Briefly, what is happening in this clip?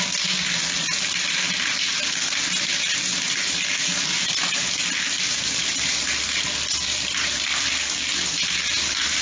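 Shower running, its spray hissing steadily onto a tiled floor.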